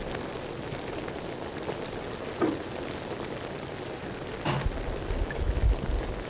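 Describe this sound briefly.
A steady hiss, with a few light clinks of a metal spoon against a bowl as food colour is poured over rice.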